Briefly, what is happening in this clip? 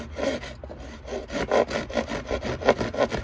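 Hand saw cutting through bamboo in quick back-and-forth strokes.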